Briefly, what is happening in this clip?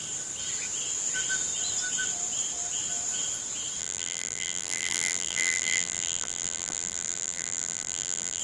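Steady high-pitched insect drone, with assorted forest bird calls over it.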